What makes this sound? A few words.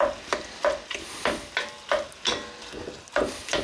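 spoon and pot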